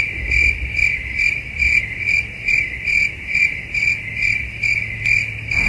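Cricket chirping in an even, unbroken rhythm, a little over two chirps a second, over a faint low hum.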